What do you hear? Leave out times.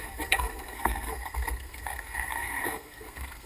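Wind buffeting the microphone aboard a small racing sailboat under way.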